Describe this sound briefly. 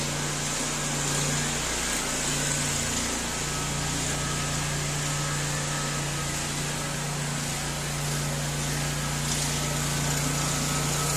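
Gener HK764 764 cc two-cylinder V-twin petrol engine running steadily, driving a ride-on power trowel.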